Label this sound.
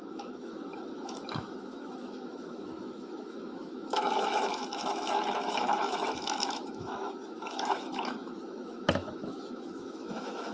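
pouring water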